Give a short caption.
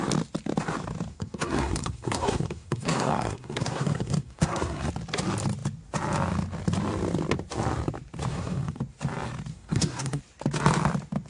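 Footsteps crunching through snow that has frozen slightly overnight, each step a short crisp crunch in a steady walking rhythm.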